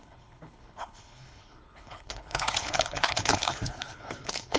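Wrapped trading-card packs crinkling and rustling as gloved hands lift them out of a cardboard hobby box. Quiet for the first two seconds, then a dense run of crinkles.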